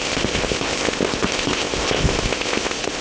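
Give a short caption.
Steady rain falling on a surface, a continuous hiss dotted with the sharp ticks of individual drops and the occasional heavier, duller drip.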